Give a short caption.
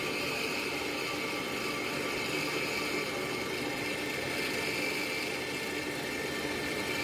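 A tool-post grinder on a lathe grinding the friction face of a truck flywheel: the small grinding wheel's steady high whine over the lathe's running, with the grinding hiss of the wheel on the cast iron.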